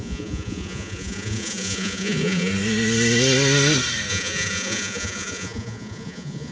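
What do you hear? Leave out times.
Vintage enduro motorcycles riding a dirt field course, their engines revving up again and again as they accelerate out of the turns.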